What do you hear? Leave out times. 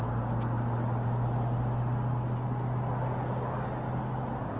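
A motor vehicle running.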